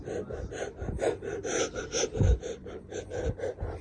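A person laughing in quick breathy gasps, about five a second, with a loud low thump about two and a half seconds in.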